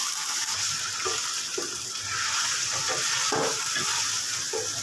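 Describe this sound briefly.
Raw, freshly washed chicken pieces sizzling in hot oil with browned onions in an aluminium pot as they start to brown, while a wooden spoon stirs them, with a few light knocks and scrapes of the spoon against the pot.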